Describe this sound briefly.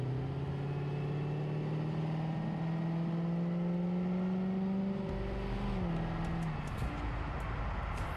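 Lexus GS400's 1UZ-FE V8 engine running, turning an accessory belt on a freshly installed tensioner.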